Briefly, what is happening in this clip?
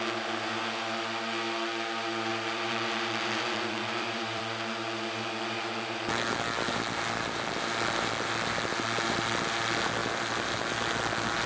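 Tarot T960 hexacopter's six electric motors and propellers humming steadily in flight.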